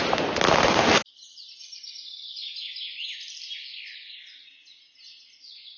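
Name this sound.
fireworks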